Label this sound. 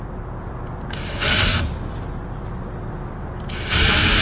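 drill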